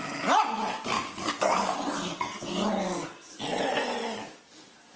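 A dog growling and giving a noisy, ferocious-sounding 'rah rah rah' in several bouts, with a quick rising yelp about half a second in. This is play growling during a game, not aggression.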